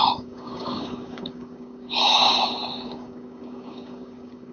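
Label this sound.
breathing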